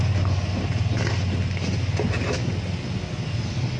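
A few light knocks and clicks of an aluminium tube cake pan being handled and lifted off a cake turned out onto a plate, the sharpest about a second in, over a steady low hum.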